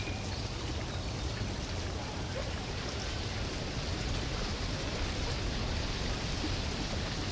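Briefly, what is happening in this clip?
Steady ambient background noise with a continuous high, rapid insect-like trill that breaks off and starts again several times.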